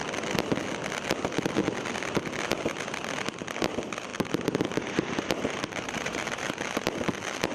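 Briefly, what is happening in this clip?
A 250-shot, 1-inch-calibre fireworks cake firing continuously.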